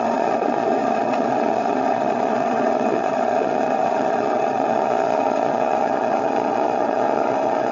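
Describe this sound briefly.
Inboard engine of a 1955 Chris-Craft Continental runabout running steadily under way, with water rushing along the hull.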